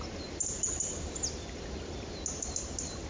Unnamed Road, Champsecret, France - Quiet Andaine forest
Peaceful place into the heart of the forest.
ORTF
DR 100 MK3
LOM Usi Pro.